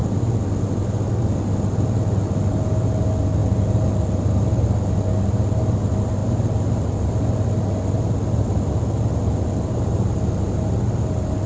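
Steady low rumble of outdoor background noise on a wildlife camera's microphone, with a faint steady hum over it and no distinct events.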